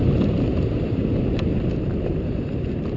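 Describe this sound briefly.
Wind buffeting the microphone of a camera on a moving mountain bike, mixed with tyre rumble on the snowy trail and occasional sharp clicks from the bike.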